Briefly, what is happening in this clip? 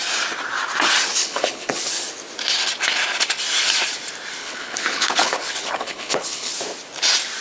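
Pages of a thick hardcover book being turned by hand: paper rustling and sliding in several bursts, with a few sharp paper snaps as pages flip over.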